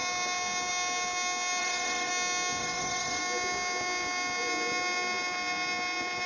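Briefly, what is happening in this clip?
AC TIG welding arc buzzing steadily while a bead is laid along an aluminum radiator tank seam.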